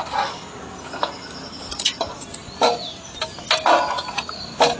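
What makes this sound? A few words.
knife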